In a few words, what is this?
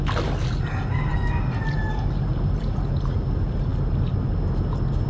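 rooster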